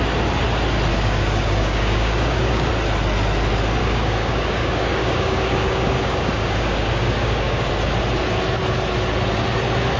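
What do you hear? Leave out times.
Diesel engine of a heavily loaded Thaco Forland truck labouring as it climbs a steep dirt track, a steady heavy drone.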